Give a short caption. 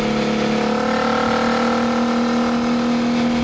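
2019 Royal Enfield Continental GT 650's 648 cc parallel-twin engine running through a Diablo full exhaust under way. The exhaust note climbs and drops at several gear changes and holds a steady cruising pitch for long stretches between them.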